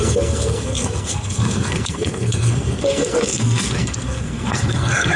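Light clicks and taps of wires and a plastic lamp casing being handled. Near the end a rooster starts crowing, the loudest sound.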